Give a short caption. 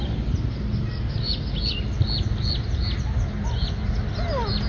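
Animal calls.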